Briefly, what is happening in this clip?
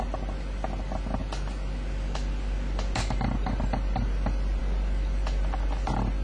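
Sneakers being handled: scattered taps, clicks and rustles in short clusters, over a steady low hum.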